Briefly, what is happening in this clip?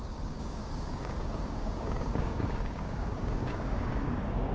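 Street traffic noise heard from a moving bicycle, with wind rumbling on the microphone.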